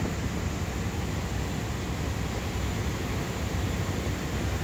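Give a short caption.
Fast passenger ferry running at speed: a steady, loud drone of its engines mixed with water rushing past the hull and wake. The noise holds even throughout, with no breaks.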